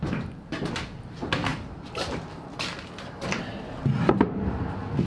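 Hollow knocks and clunks on an enclosed trailer's floor, about two a second, as a motorcycle is walked in and set in place. A low steady hum runs underneath.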